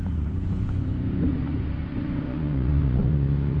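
A vehicle's engine running steadily while the vehicle moves along, getting a little louder in the second half.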